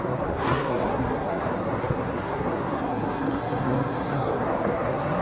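Steady outdoor background noise, with no shot fired. A faint sharp click comes about half a second in, and a faint, rapid high-pitched trill, like a small bird's, runs for about a second and a half near the middle.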